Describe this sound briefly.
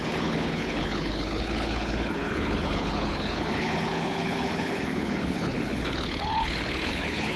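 Diesel tractor engine running steadily near idle close by, its low note shifting a few times.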